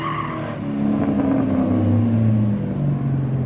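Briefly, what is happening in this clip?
A car doing donuts: its tires squeal continuously while the engine revs up and down over and over.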